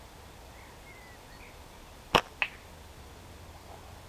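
A single slingshot shot about two seconds in. First comes a sharp snap as the rubber bands are released from full draw, then a second, fainter crack about a quarter second later as the ball strikes the target.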